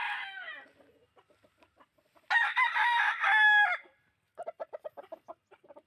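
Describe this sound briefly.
Gamecock roosters crowing.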